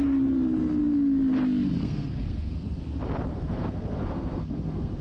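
Kawasaki Ninja 400 parallel-twin engine running on the move, its note sinking steadily for about two seconds as the bike slows. The engine note then fades under wind rush and road noise, with a few short gusts of wind on the microphone.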